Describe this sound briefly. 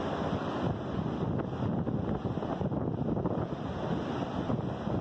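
Flooded rapids and waterfalls of the Iguaçu River rushing in a loud, steady roar of white water.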